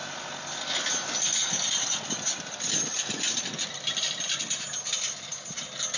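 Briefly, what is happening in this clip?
John Deere tractor's diesel engine running steadily as it tows a Duncan MK3 Renovator seeder past.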